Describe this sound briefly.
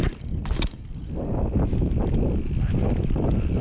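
Mountain bike ridden fast, heard from a GoPro on the handlebars: wind on the microphone and the tyres rolling over a dirt path.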